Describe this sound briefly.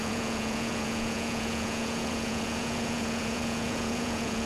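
Electric motor and propeller of a GWS Beaver radio-controlled model plane, heard loud from a camera riding on the plane: a steady drone with a high whine.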